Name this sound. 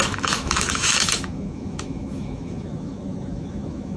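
paper bag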